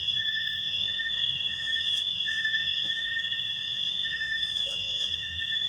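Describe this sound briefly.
Night insects chirring: a steady, unbroken high-pitched drone.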